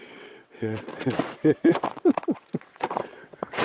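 A man's voice making short, broken syllables, laughing or half-spoken, with a brief noisy rustle near the end.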